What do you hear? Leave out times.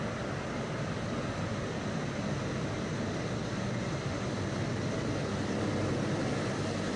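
E956 ALFA-X test Shinkansen pulling away from a platform, its electric traction motors giving a whine that rises slowly in pitch as the train gathers speed, over steady running noise.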